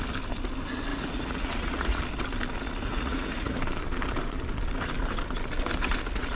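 Mountain bike rolling fast down a dirt singletrack: steady tyre noise with a low rumble and hiss, and scattered sharp clicks and rattles from the bike over the trail.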